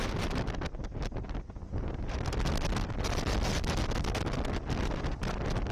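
Loud wind buffeting the microphone from a moving vehicle, with the vehicle's low road rumble underneath; the level flickers unevenly throughout.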